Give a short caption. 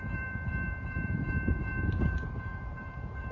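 Railroad grade-crossing warning bells ringing steadily as the crossing activates and the gate arms come down, under gusts of wind on the microphone.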